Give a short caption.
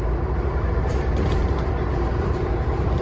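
Scania N94UD bus's five-cylinder diesel engine and ZF Ecomat automatic gearbox running under way with a steady low rumble and a faint steady whine. Occasional short knocks or rattles come through.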